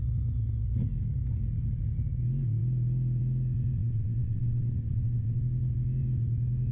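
Honda ST1300's V4 engine running steadily as the motorcycle rolls slowly, with a low rumble. The engine note steps up slightly a little under two and a half seconds in.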